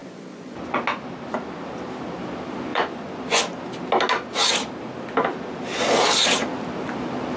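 Small metal edge plane, an import copy of the Woodpeckers edge plane, pushed along the corner of a dark hardwood board and shaving it: a run of short scraping strokes starting about half a second in, with one longer stroke near the end.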